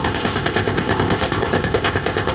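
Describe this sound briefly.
Steam traction engine running hard under a Prony brake load, its exhaust beating in a rapid, even rhythm.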